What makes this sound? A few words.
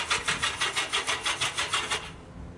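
motorcycle starter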